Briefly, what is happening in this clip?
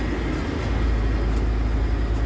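Engine and road noise inside the cabin of a moving vehicle, a low rumble that steps up and down in level several times as the driver works the throttle.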